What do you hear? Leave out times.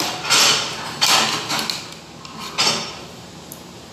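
Eating sounds: a metal spoon scraping rice from a plate, with mouth noises as it is eaten, in several short bursts.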